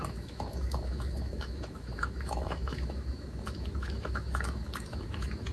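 A raccoon chewing and crunching peanuts: a faint, irregular run of small crunches and clicks, over a low steady hum.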